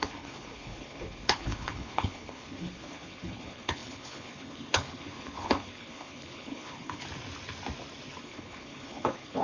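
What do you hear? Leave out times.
A spoon stirring and scraping in a pot of sizzling food.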